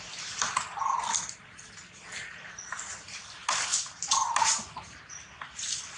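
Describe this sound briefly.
Young long-tailed macaques scuffling on dry leaf litter.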